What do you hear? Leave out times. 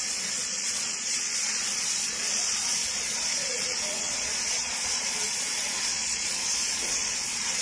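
Oxy-acetylene torch flame hissing steadily as it burns against a steel pipe.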